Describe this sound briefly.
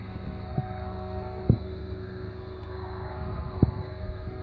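A steady mechanical drone, like a running motor or engine, with a low rumble and several fixed humming tones, broken by a few short sharp knocks at irregular moments.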